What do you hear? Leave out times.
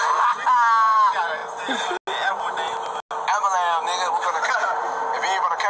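A man's voice going on almost without a break inside a car, over a steady hum.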